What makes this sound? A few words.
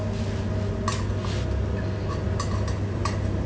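metal clicks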